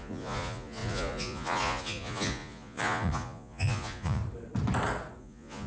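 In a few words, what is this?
table tennis ball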